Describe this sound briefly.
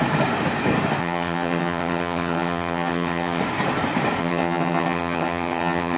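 A departing train of passenger coaches rolling past at low speed, its wheels clicking and clattering over rail joints and pointwork.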